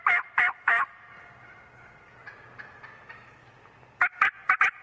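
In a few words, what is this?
turkey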